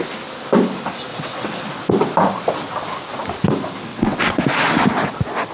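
Scattered, irregular knocks and clicks with a brief rustle about four and a half seconds in: handling noise from the speaker changeover.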